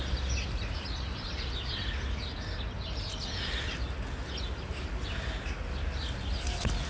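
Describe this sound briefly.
Small birds chirping in quick scattered calls over a steady low outdoor rumble.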